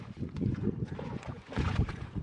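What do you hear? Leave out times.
A fish thrashing and splashing in shallow mud and water as it is grabbed by hand.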